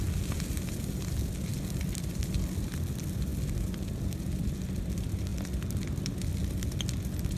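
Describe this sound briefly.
Brush pile of green, leafy branches burning vigorously: a steady rush of flame with frequent sharp crackles and pops throughout.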